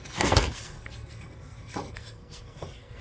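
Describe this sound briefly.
Pages of a picture book being turned and handled by hand: irregular paper swishes and rustles, with a few sharp taps.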